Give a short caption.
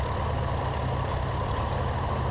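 Case Comfort King tractor engine idling steadily close by, a constant deep hum.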